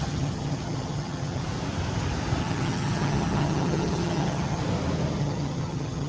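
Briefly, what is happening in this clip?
A steady, distant engine drone over a hiss of outdoor background noise.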